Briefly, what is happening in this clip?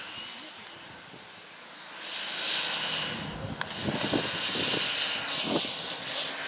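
Large radio-controlled model Cessna 150 taking off.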